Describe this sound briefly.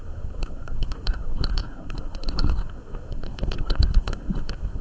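Riding noise from a moving scooter: a rapid, irregular clicking rattle over a steady low rumble.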